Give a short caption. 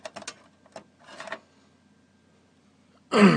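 A few light plastic clicks and rustles as hands handle DDR2 memory sticks and slot clips inside a desktop PC case.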